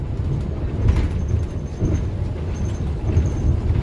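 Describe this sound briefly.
Inside a moving city transit bus: a steady low rumble of engine and road, with a few knocks and rattles from the bus body and fittings.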